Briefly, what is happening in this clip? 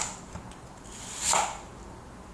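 Kitchen knife slicing half an onion into wedges on a cutting board.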